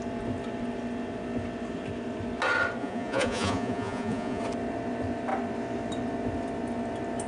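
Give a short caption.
Kitchenware knocking and clinking on a countertop: a plastic pitcher, a plastic funnel and a glass jar handled while thick yogurt is poured.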